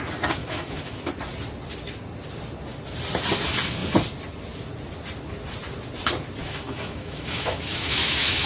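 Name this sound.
handling noise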